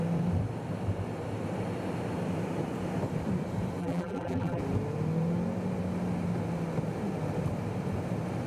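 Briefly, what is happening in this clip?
Car engine running as the car is driven, its pitch rising and falling several times with acceleration and gear changes.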